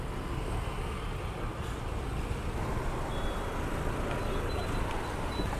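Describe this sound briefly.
Motorcycle running in city traffic, heard from the rider's seat as a steady rumble with wind on the microphone.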